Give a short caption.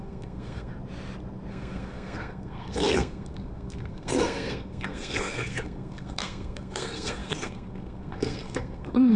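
A person slurping Samyang Buldak spicy ramen noodles.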